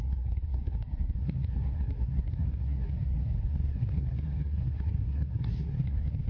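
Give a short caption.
A biplane's piston engine and propeller drone steadily in flight, heard from on board with heavy airflow rush on the microphone.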